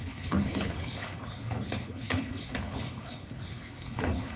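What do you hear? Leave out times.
Metal ladle stirring broth in a stainless steel pot, with a few sharp knocks of the ladle against the pot over a steady low background.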